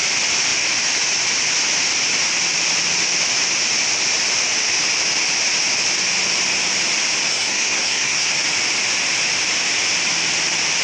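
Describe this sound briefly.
Water pouring over a low concrete weir and churning at its foot: a steady, loud rush.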